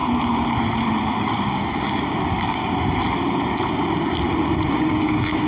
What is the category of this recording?
Sound effects > Vehicles